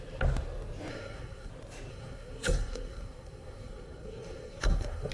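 Three steel-tip darts striking a Winmau Blade 6 sisal bristle dartboard, each a single sharp thud, about two seconds apart.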